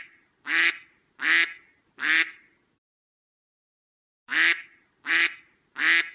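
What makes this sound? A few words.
duck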